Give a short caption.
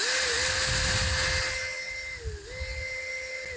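Power drill spinning a wooden dowel while sandpaper is held around it.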